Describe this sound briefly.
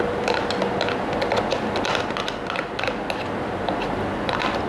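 Tableware being handled.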